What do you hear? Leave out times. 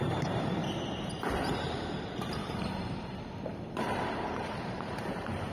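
Badminton rackets striking a shuttlecock during a doubles rally: sharp hits at irregular intervals over a steady background noise.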